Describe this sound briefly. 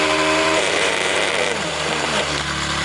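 Small brushed DC motor, overvolted, running at high speed with a steady whine.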